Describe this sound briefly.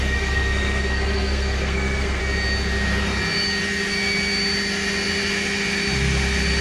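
Okuma MB-5000H horizontal machining center running.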